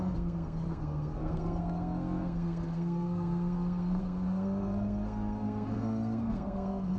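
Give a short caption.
Renault Clio F2000 rally car's naturally aspirated 2-litre four-cylinder engine, heard from inside the cabin, driven hard on a stage.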